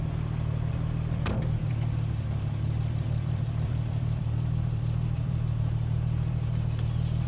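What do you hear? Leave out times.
Car engine revving up.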